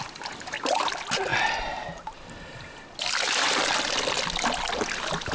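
Water poured from a container over a dog to rinse it, trickling and splashing off its coat onto the rocks, starting suddenly about two and a half seconds in and running steadily after that.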